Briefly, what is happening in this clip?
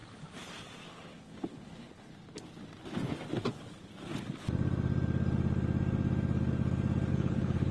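A motor engine running steadily in two stretches, each cut off abruptly.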